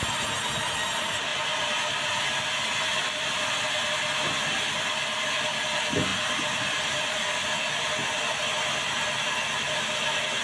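Sawmill band saw headrig running steadily, a constant hum and hiss, with mechanical clattering from the log carriage and one distinct knock about six seconds in.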